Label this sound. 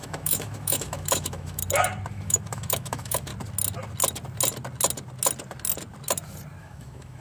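ratchet wrench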